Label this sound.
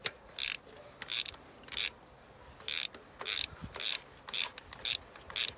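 ratchet wrench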